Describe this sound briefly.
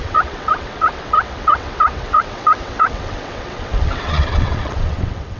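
A turkey yelping.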